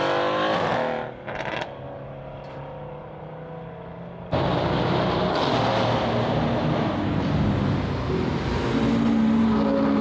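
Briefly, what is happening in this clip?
Mercedes-AMG C63 estate's twin-turbo V8 accelerating hard away.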